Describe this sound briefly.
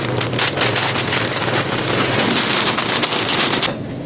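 Plastic bag crinkling and rustling as it is handled, a dense crackle of small clicks.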